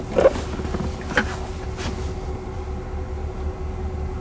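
Cabin ambience inside a stationary car: a steady low rumble with a faint steady hum. Two short, sharp sounds come about a second and one and a half seconds in.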